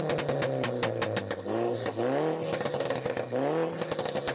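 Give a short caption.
MINI Cooper S 5-door's turbocharged 2.0-litre four-cylinder, free-revved again and again through a custom exhaust.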